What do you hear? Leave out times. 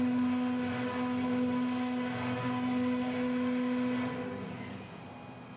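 A CNC router's spindle runs with a V-bit engraving into a wood board.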